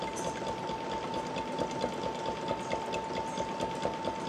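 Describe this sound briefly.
Small electric pump motor of a liquid dispensing system running with a steady high whine and a rhythmic pulsing, as liquid pours into a plastic measuring beaker.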